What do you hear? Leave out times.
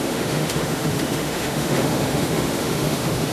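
Steady rain ambience.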